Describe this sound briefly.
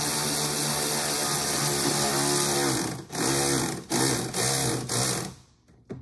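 Cordless power driver spinning a 10 mm deep socket to run in and tighten the bolt that holds the ECU and storage bracket.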